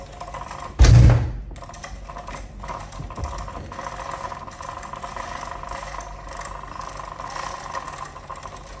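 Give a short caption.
Arthacat Mariposa electric butterfly cat toy running: its small motor whirs with a fast, even rattle as it spins the butterfly on its wire.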